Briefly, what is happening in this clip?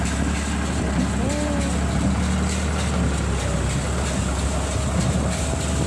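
New Holland T55 tractor's diesel engine running steadily under load, driving a working Massey 20 small square baler as it picks up rice straw.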